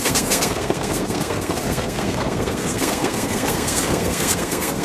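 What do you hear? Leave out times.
Passenger train running at speed, heard from inside a carriage: a steady rumble of wheels on the rails with occasional short clicks.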